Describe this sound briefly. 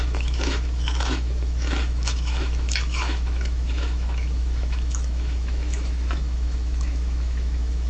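Close-up chewing of a mouthful of Reese's Puffs cereal: irregular small crunches.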